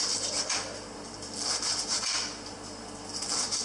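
Kitchen knife chopping fresh parsley leaves on a plastic cutting board: a run of short, crisp cuts at an uneven pace, with the blade tapping the board.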